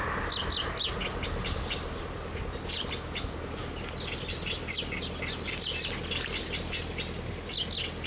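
Small birds chirping: many short, quick calls that slide down in pitch, coming in clusters, over a faint steady low hum.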